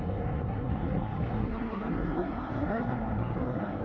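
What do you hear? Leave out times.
Surf washing up a sandy beach, mixed with wind buffeting the microphone.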